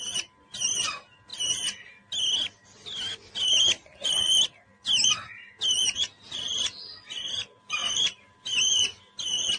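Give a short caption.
Young cockatiel chick calling over and over.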